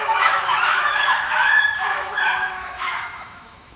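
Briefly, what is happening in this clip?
A pack of young beagles in full cry on a rabbit's trail, many voices baying over one another.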